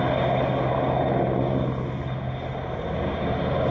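AgustaWestland AW101 helicopter hovering: a steady drone of rotors and turbines with a low hum, swelling and easing a little in loudness.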